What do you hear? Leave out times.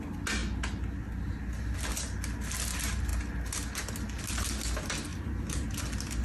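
A plastic CD jewel case and its clear cellophane wrap being handled: a long, irregular run of small clicks and crinkles as the wrap is peeled and the case turned over.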